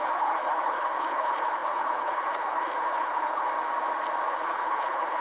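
Steady noise of a moving car heard from inside the cabin, with a faint high tick every second or so at uneven spacing.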